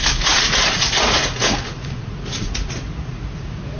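Panini Mosaic basketball card pack torn open by hand: the wrapper crinkles and crackles for about two seconds, loudest a little past a second in. A few light clicks follow as the cards are handled.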